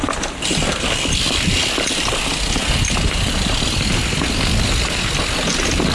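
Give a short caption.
Mountain bike riding fast down a dirt trail: a steady low rumble of tyres and air, broken by frequent sharp clicks and rattles from the bike over the rough ground.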